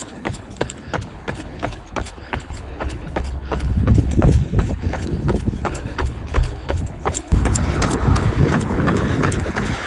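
A runner's footfalls in running shoes on pavement, in a steady rhythm of about three steps a second, on a tempo run. A low rumble swells under the steps about four seconds in and again near the end.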